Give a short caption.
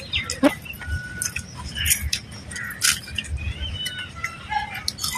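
Small birds chirping in the background.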